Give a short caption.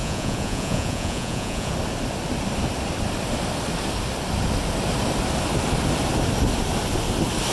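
Ocean surf breaking and washing around shoreline rocks, with wind buffeting the microphone.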